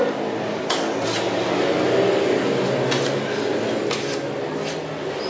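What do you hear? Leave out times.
Metal putty knife scraping and clicking against a stencil and wall in short strokes, over a steady low hum.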